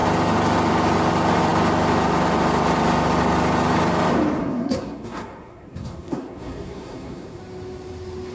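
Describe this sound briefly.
Four-head CNC pattern sewing machine stitching quilted jacket panels, running with a steady mechanical hum.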